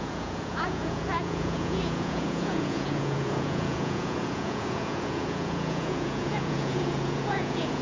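Steady low mechanical hum under a broad rushing urban noise, with a few faint distant voices over it.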